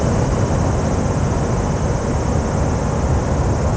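Steady outdoor background with a low, even rumble and a continuous high-pitched insect trill over it.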